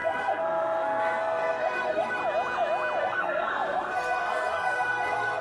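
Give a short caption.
Several vehicle sirens in yelp mode, overlapping in fast rising-and-falling wails, over steady held tones.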